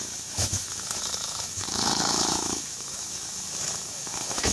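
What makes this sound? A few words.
cat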